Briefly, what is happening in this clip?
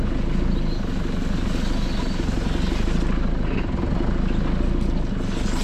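Nissan Patrol Y61 4x4's engine running steadily while driving slowly off-road. Branches brush and scrape along the bodywork a few times.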